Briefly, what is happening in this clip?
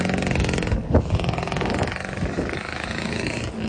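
Off-road race truck's engine running under load, its pitch rising and falling as it is revved through a shallow river crossing and up the bank.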